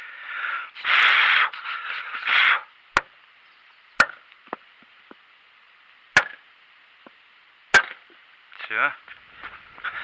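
Metal oil centrifuge rotor from a YaMZ-238 diesel struck down onto a wooden stump four times, sharp separate knocks a second or two apart with the last one the loudest, to knock out its inner parts. Rustling and scraping of the part being handled comes before the knocks.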